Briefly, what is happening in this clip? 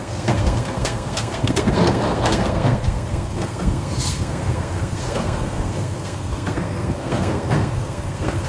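Automatic sponge-board feeding machine running: a steady clatter from its conveyor belts and rollers.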